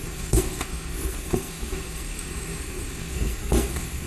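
A needle pushed through taut fabric to stitch beads on by hand: four short sharp clicks, the loudest near the end, over a low steady hum.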